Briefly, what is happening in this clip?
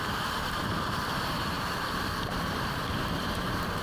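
Steady wind rush on the camera's microphone from a motorcycle cruising at road speed, mixed with the bike's engine and tyre noise on a wet road.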